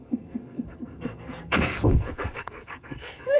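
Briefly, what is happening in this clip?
Siberian husky panting quickly right at the microphone.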